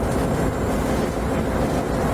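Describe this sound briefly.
Steady drone of diesel locomotives and a train rolling slowly, heard from aboard the train, with no break in the noise.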